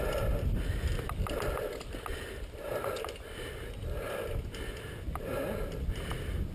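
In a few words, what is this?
breathing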